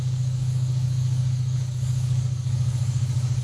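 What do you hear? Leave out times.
Diesel-electric CC202 locomotives running as they haul a coal train, a steady low drone that grows louder as the train approaches.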